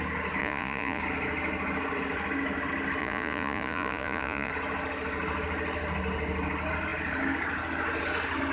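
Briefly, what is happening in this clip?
Kato HD450SE hydraulic excavator's diesel engine running steadily under working load as the machine digs and swings.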